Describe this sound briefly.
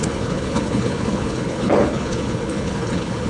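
Bacon and a little hot water sizzling and bubbling steadily in a wok under a wooden lid.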